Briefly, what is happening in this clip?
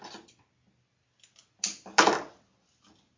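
Scissors snipping into burlap deco mesh: several crisp cuts with pauses between.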